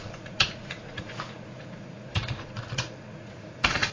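Computer keyboard keystrokes: about half a dozen separate key presses, spaced unevenly, as numbers are typed into a field.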